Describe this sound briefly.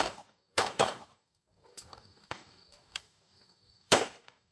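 Handgun shots fired mostly in quick pairs, two at each target, as in a USPSA practical-shooting stage.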